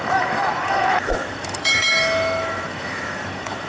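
Voices in the first second, then a sharp knock, then a sudden strike about halfway through. After the strike a metallic ringing tone with several overtones fades away over a second or so.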